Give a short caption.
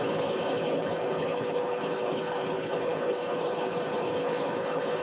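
CNC pen-drawing machine running, its motors making a steady hum of several tones.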